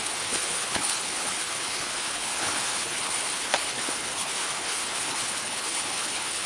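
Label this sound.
glass impact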